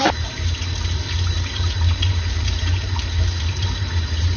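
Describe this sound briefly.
Immersion blender running in a bowl of curd batter.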